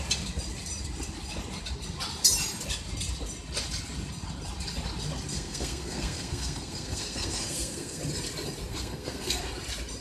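Loaded freight train of oil tank cars rolling past at close range: a steady heavy rumble of wheels on rail with irregular sharp clacks as the wheels cross rail joints. A brief high metallic screech sounds about two seconds in.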